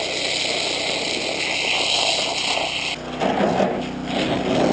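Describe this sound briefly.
Fire hose nozzle spraying a full-blast jet of water from a pump, a steady hiss of spray splashing onto dirt.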